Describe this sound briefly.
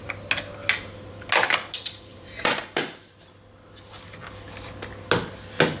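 Clicks and knocks of a Canon EOS RT 35mm film camera being handled: its hinged back door is swung shut.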